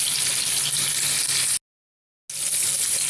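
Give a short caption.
Spice-marinated fish steaks shallow-frying in hot oil in a non-stick pan.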